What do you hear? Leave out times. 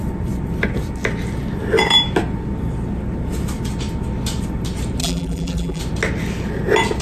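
A kitchen knife and slices of dough knocking and clinking against a ceramic pie plate as pinwheels are cut and set in it. There are scattered sharp clicks.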